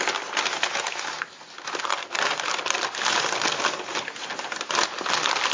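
Brown paper lunch bag crinkling and rustling as it is opened up, crumpled around and pressed flat by hand, with a short lull about one and a half seconds in.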